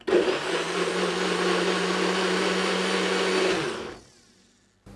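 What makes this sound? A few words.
blender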